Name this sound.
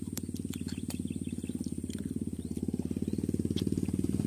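engine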